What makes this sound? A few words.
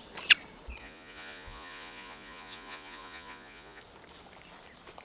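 monkey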